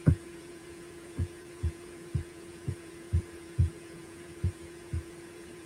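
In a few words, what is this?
thumps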